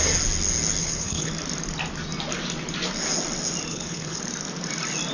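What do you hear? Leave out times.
Shallow saltwater lapping and sloshing around a wading angler and the dock pilings.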